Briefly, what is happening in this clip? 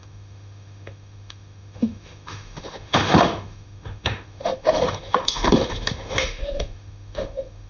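Small glass nail polish bottles and a plastic lip gloss tube handled by hand, their caps gripped and turned, giving scattered clicks and short rasping scrapes.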